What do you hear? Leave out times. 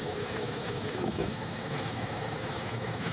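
A steady, high-pitched drone of insects fills the background without a break. A few faint short rustles and ticks sound over it at scattered moments.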